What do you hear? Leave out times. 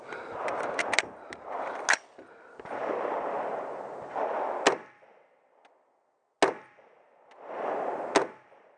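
Daytona Tactical AR-15 in .300 Blackout firing 150-grain rounds.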